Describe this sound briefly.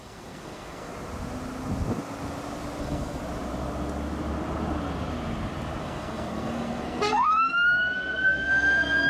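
Scania fire engine's siren sounding a wail: a quick rise.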